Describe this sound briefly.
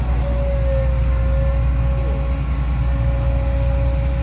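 Heavy diesel engine of a tracked lifeboat launch tractor running steadily as it pushes the lifeboat on its carriage down the slipway, a steady high whine held over the low engine sound.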